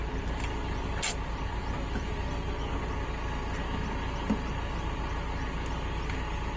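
Steady low engine rumble, with a sharp click about a second in and a fainter one about four seconds in as the fuel-line connector on the diesel filter is handled.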